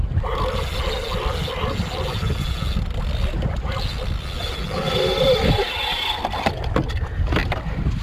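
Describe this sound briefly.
Wind rumbling on the microphone over water slapping against a kayak's hull.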